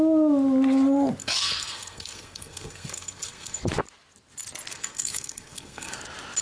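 A beagle puppy howls, one long call that sags slightly in pitch and breaks off about one and a half seconds in. Then come rustling and the small jingling clicks of her collar tags as she is handled, with one sharp knock about four seconds in.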